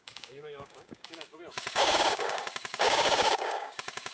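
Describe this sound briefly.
Airsoft rifle firing full-auto.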